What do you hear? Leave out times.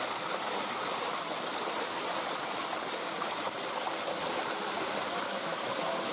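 A small stream cascading over rocks in thin waterfalls, a steady rushing splash heard close up.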